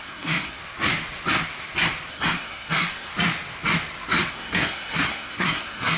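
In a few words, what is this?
steam locomotive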